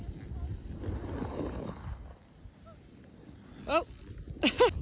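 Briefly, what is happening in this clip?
Wind rushing over the microphone while riding down a ski slope, with the hiss of a snowboard sliding over snow.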